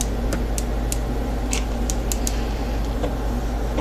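Light, irregular clicks and ticks from hands working a hot glue gun and the pleather-wrapped bow handle, over a steady low hum.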